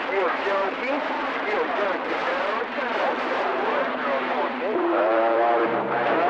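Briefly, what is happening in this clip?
CB radio receiver playing a crowded channel: several distant stations talking over one another, garbled and hard to make out, with steady carrier tones mixed in. The strong, shifting signals push the signal meter up to about S9.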